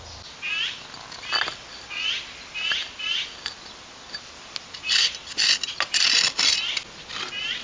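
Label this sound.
bird, gravel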